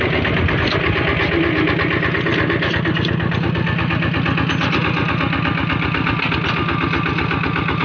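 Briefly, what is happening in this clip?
Single-cylinder diesel engine of a two-wheel walking tractor running steadily under load as it pulls a plow through wet paddy soil, with a few sharp clicks late on.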